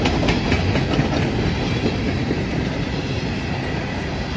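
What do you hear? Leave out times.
Covered hopper cars of a freight grain train rolling past, with the steady rumble of the wheels on the rails and clicking as the wheels cross rail joints.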